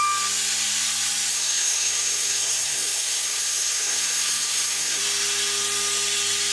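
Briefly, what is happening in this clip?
CNC vertical machining centre cutting an aluminium block: a steady hiss of coolant spray over the spindle's steady low hum.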